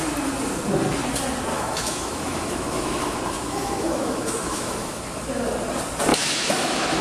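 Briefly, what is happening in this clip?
Steel longswords and armour clattering during armoured sword drills.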